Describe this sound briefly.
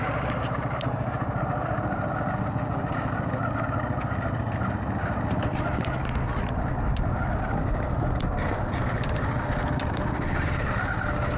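Baja SAE off-road buggy's single-cylinder Briggs & Stratton engine running steadily as the buggy drives.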